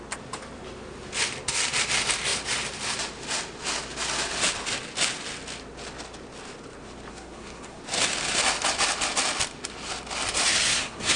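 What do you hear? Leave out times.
Dry spaghetti being handled on a stainless steel tray: stiff strands rubbing, sliding and rattling against each other and the metal in irregular bursts, with a few quieter pauses.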